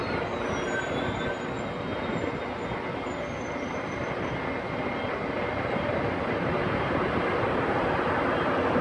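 Electric locomotive hauling a regional passenger train rolling through a station. Its steady rumble of wheels on rails grows gradually louder as it approaches.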